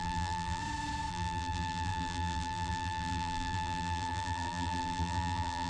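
FPV racing drone's motors and propellers whining at a steady high pitch in flight, over a rushing of wind and prop wash; the pitch edges up slightly near the end.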